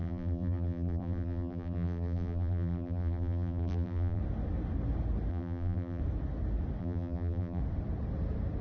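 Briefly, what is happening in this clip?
Inside a moving city bus.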